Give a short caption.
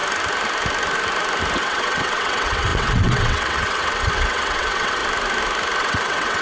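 Wind buffeting the microphone outdoors, a steady rushing with low rumbling gusts.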